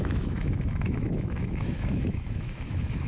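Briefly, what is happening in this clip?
Mountain bike ridden over a dirt trail: rough tyre noise with frequent clicks and rattles, and wind buffeting the microphone.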